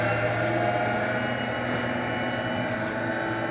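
Record Power DML320 wood lathe's variable-speed motor and headstock running with no workpiece. Its hum and whine rise slightly in pitch over the first few seconds as the speed is turned up to the top of the middle-pulley range, about 1660 RPM, then hold steady.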